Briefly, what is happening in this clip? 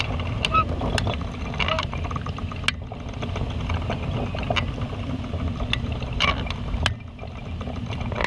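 Wind rushing past the cockpit of a Cumulus motorglider gliding with its engine shut off, with scattered light ticks and rattles.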